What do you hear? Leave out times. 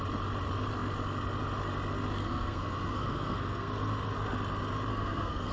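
A 300cc two-stroke enduro dirt bike's engine running, a steady drone at low speed.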